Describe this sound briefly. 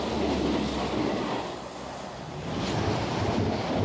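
Passenger multiple-unit trains passing close at speed, one after the other: a loud rush of wheels on rail.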